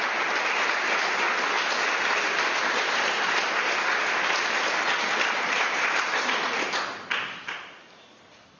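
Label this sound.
audience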